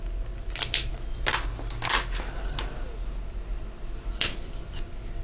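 Several sharp plastic clicks, the loudest about two seconds in and another near four and a half seconds: Marabu Fineliner Graphix pen caps being snapped on and off as the pens are swapped and set down.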